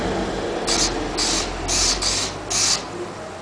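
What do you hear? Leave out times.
Servo-driven air valve for an organ opening and closing its shutter over the air hole: faint low steady tones with a rising rush of air.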